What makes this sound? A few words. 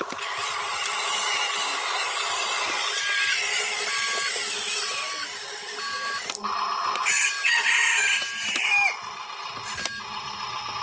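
rooster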